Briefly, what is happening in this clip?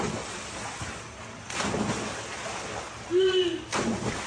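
People jumping into a swimming pool.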